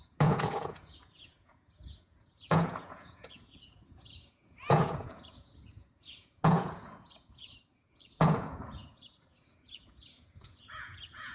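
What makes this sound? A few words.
pickaxe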